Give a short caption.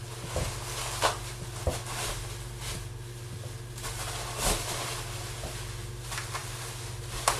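Plastic wrapping rustling and crinkling as it is pulled off an item, with many scattered sharp crackles, over a steady low hum.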